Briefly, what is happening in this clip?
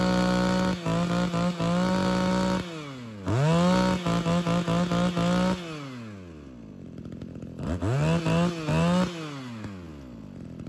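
Zenoah BCZ271 brush cutter's small two-stroke engine being throttled up and down over and over, each time revving quickly to high speed and dropping back.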